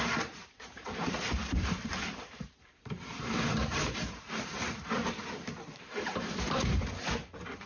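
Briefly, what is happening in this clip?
A knife is drawn through foil-faced fiberglass duct board in several scraping strokes. A few dull knocks come as the cut pieces are shifted on a wooden workbench.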